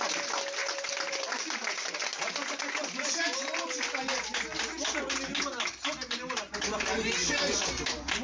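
A small crowd clapping hands in a room, with voices talking over the applause. The clapping thins out about five and a half seconds in, picks up again and tapers off near the end.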